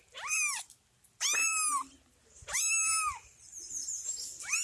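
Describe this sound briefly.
A three-week-old tabby kitten meowing.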